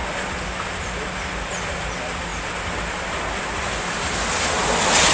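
Steady hiss of rain over a wet road. Near the end it swells as a vehicle's tyres hiss past on the wet tarmac.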